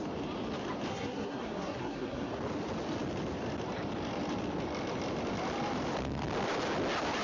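Steel roller coaster train running at full speed through a low swoop and banked turn, its track rumble nearly buried under loud, steady wind rushing over the rider's phone microphone.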